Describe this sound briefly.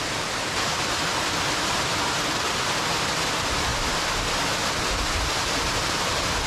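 Waterfall pouring through a narrow cleft in a rock cliff: a steady, even rush of falling water.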